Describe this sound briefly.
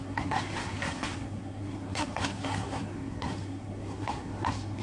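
Wooden chopsticks stirring sauced instant ramen noodles in a paper cup: faint, irregular clicks and taps as the sticks knock the cup and work the noodles.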